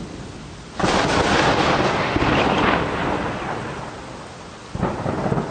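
Thunder: a low rumble, then a loud crack about a second in that rolls on and dies away over a few seconds, and a second, shorter peal near the end.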